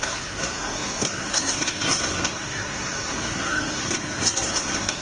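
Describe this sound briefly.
Bercomex flower-bunching line running: belt drives whirring, with many sharp clicks and clacks from the machinery.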